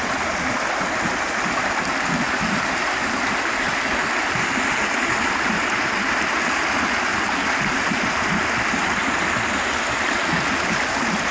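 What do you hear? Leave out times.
Shallow, rocky woodland stream flowing over stones and small cascades: a steady, even rush of running water.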